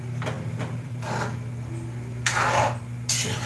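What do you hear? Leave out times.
Metal ladle scraping and stirring food in a wok in several short strokes.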